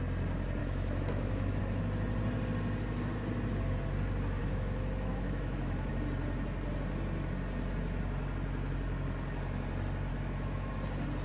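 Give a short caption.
Four-wheel-drive vehicle's engine running at low speed, heard from inside the cabin as a steady low drone.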